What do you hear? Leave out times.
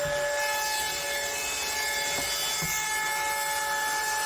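Lamello Zeta P2 biscuit joiner running with a steady whine.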